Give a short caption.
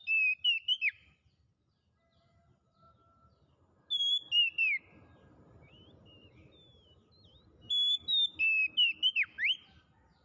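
Oriental magpie-robin singing.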